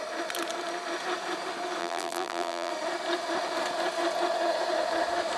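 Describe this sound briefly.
Small electric motor and gear drivetrain of a 1:10 scale RC4WD Trail Finder 2 crawler whining as it crawls, the pitch wavering up and down with the throttle, over a rattling, crunching noise.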